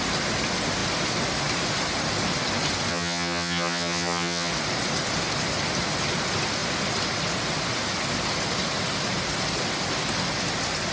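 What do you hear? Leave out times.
Heavy rain falling steadily, a dense even hiss.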